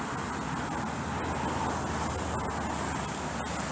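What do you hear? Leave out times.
Steady road traffic with the low hum of passing vehicle engines.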